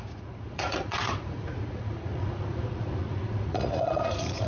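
Stainless-steel mixer-grinder jar being handled, giving a few light clinks and knocks about a second in and again near the end.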